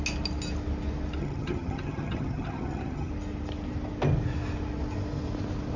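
Chuck key clinking against a metal three-jaw lathe chuck as its jaws are tightened on a ball-stud workpiece: two sharp metallic clicks about half a second and half a second in, then a few faint ticks. A dull thump comes about four seconds in, over a steady low hum.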